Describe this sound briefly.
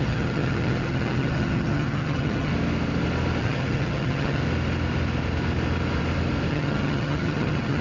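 John Deere 250 skid steer's diesel engine running steadily while the machine drives and works its loader bucket.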